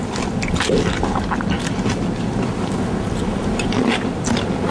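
A person eating carbonara: quiet chewing, with a few short clicks about a second in and again around four seconds in.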